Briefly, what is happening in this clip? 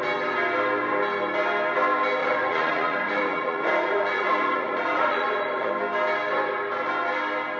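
Several church tower bells ringing together in a continuous overlapping peal, the strikes coming in quick succession.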